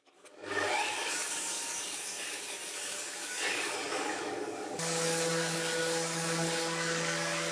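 A Festool sliding compound miter saw starts up about half a second in and crosscuts a strip of wood. A little past halfway it gives way abruptly to a Festool random orbital sander running steadily with a low hum, sanding the wood.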